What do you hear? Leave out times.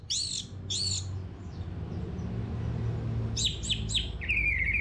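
Orange-headed thrush singing.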